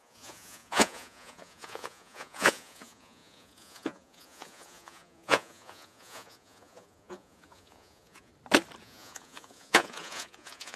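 Camping gear being handled and dropped onto the ground: a string of sharp clicks and knocks a second or two apart, with soft rustling between.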